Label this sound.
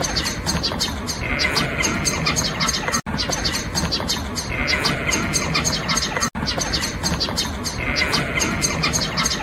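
bird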